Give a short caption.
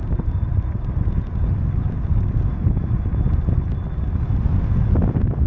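Wind buffeting the microphone of a camera on a moving bicycle, over the rumble of tyres rolling on an asphalt path, with a few light knocks along the way.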